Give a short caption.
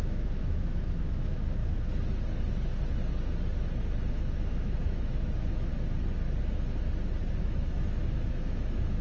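Steady low rumble of a car heard from inside the cabin, unchanging throughout.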